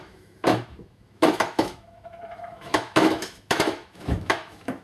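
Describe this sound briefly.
Wooden shelves and boards of a corner shelf unit knocking, banging and scraping as they are pulled loose and lifted down by hand: an irregular run of knocks and clatters.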